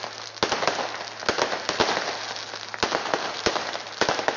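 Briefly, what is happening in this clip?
Fireworks display going off: a rapid, irregular run of bangs and crackling reports over a steady hiss of burning sparks.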